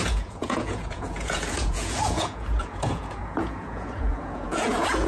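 Handling a GoPro box and its black soft carrying case: cardboard and fabric rubbing and scraping in short strokes, with a longer rasping stretch about four and a half seconds in.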